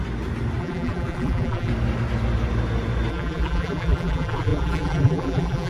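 Steady low mechanical hum of running machinery, with a noise haze over it.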